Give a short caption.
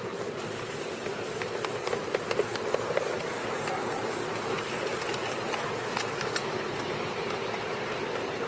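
7¼-inch gauge miniature steam train on the move: the wheels run with a steady rumble over the track.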